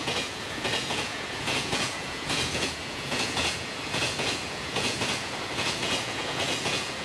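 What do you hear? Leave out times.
Long container freight train passing at speed, its wheels clattering over the rail joints in a fast, steady rhythm.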